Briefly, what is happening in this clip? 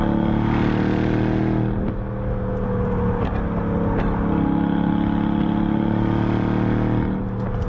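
Aston Martin DBX707's twin-turbo V8 running steadily.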